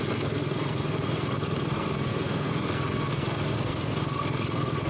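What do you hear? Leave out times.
Small motorcycle engines running steadily at cruising speed in a convoy, heard from a moving motorcycle.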